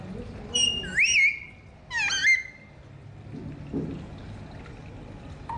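Alexandrine parakeets whistling: a few loud, clear whistled notes that sweep up and then dip in pitch, in two quick bursts in the first half.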